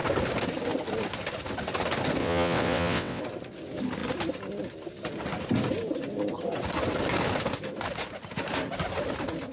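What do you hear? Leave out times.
Many domestic pigeons (Ödemiş dolap breed) cooing together in a small loft, with short bursts of wing flapping now and then.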